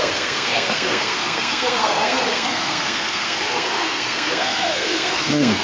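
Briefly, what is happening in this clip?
Steady hissing background noise with scattered, indistinct voices of people talking.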